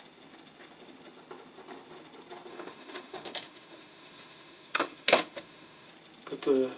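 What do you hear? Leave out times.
Scattered small clicks and taps of hand tools working a wire loop onto the screw terminal of an old electrical outlet.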